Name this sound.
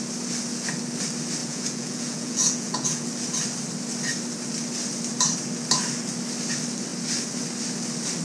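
spoon and wok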